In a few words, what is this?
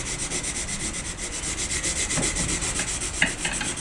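colour pencil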